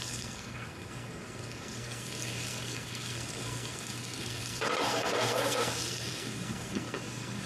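Sliced shallots and garlic sizzling steadily in hot fat and oil in an enamelled cast-iron Dutch oven. About five seconds in there is a louder second or so of stirring against the pot.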